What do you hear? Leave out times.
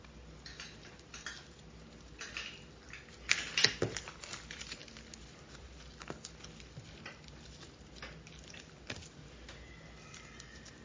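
Fluffy white slime with broken lipstick pieces mixed in, being kneaded and stretched by hand: soft sticky crackling and squishing, with a few sharp pops scattered through.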